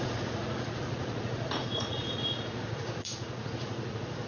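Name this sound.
motorcycle engine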